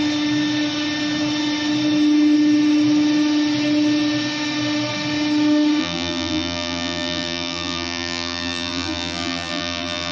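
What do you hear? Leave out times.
Air-cooled spindle of a CNC router running with a steady whine while its bit carves grooves into a board, the cutting sound swelling and easing as the head moves along the pattern.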